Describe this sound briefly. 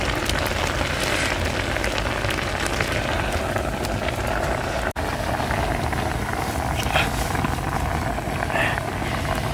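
Catfish curry broth boiling in a metal pan over a wood fire: a steady bubbling with occasional small pops or crackles.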